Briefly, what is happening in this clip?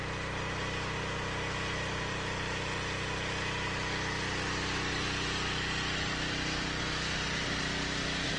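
A small engine running steadily at one constant speed, its even hum unchanged throughout.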